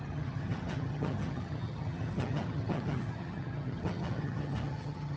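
Train running on the rails: a steady low rumble with irregular clicks of the wheels over the track.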